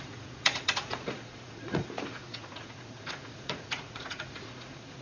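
Typing on a computer keyboard: irregular runs of key clicks that thin out after about four seconds, over a faint steady low hum.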